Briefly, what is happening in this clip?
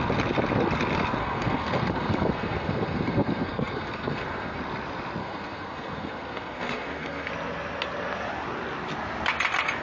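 Steady noise of road traffic passing alongside a bicycle ridden on a paved path, with wind on the microphone and many small rattles and clicks from the bike.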